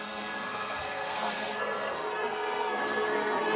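Steady whir of a small electric motor with a thin, high, steady whine, getting gradually louder near the end.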